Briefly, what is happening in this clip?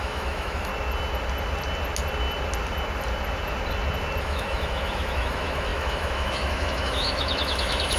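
Distant 2TE116 twin-section diesel locomotive approaching with a freight train: a steady engine drone from its 16-cylinder diesels, growing slowly louder.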